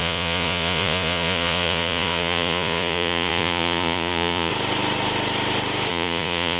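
Snapper Big Six push mower's 6 hp Briggs & Stratton engine running at a steady, even speed.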